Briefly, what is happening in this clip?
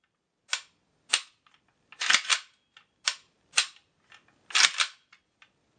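Arsenal SLR-106UR AK pistol being function-tested by hand: its action is cycled and dry-fired, giving a series of sharp metallic clicks and a few short clattering bursts. This is a check of the fire control group, freshly fitted with a Tapco retaining plate in place of the failed shepherd's hook.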